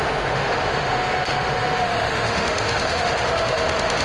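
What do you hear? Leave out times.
Farmall Super C tractor's four-cylinder engine running steadily under load as it drags a rear blade through loose dirt.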